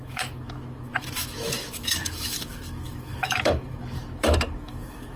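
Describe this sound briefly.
Steel breaker bar and 18 mm socket clinking and knocking against metal as they are fitted onto the next engine-mount bolt: a string of sharp metallic clanks at irregular intervals, over a low steady hum.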